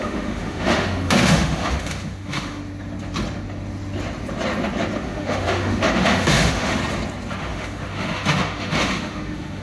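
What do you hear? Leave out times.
Diesel engine of a wheeled material handler running steadily while its grapple tears at an armored truck's steel body.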